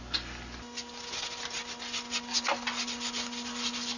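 Paint stirred in a metal paint can with a stick: irregular scraping against the can, with a sharp knock about two-thirds of the way through. A faint steady hum sits underneath from about a second in.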